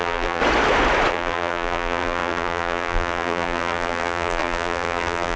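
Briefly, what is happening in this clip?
A creek running and splashing, heard in a few separate cuts.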